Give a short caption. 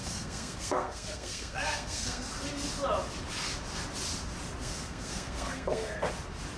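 Stiff deck brush scrubbing a kitchen floor in rapid back-and-forth strokes, over a steady background hum.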